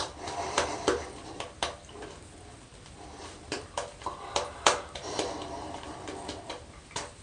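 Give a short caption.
Double-edge safety razor strokes through lathered stubble: a faint, irregular string of short, sharp scrapes and clicks, about a dozen in all.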